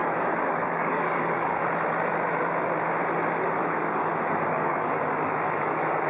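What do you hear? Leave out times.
The diesel engine of a 1994 International 8200 tandem truck tractor idling steadily.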